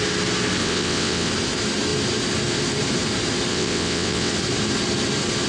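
CFM LEAP-1A turbofan on an Airbus A321neo running steadily at the end of its start-up: an even rush of air with a held whine that stays at one pitch.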